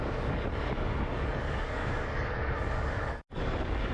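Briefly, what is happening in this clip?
Motorcycle riding at road speed, heard as a steady loud rush of wind buffeting the microphone over the running engine.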